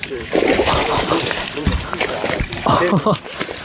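A man laughing, with short voiced exclamations about half a second in and again near three seconds.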